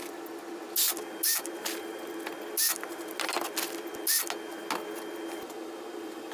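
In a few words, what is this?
cordless drill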